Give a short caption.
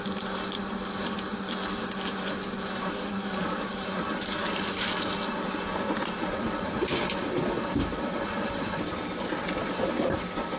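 Glass jars, dishes and lids being handled and set down on a wooden kitchen counter: scattered knocks and clinks over a steady low hum.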